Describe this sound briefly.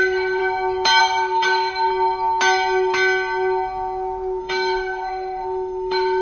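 Church bells ringing.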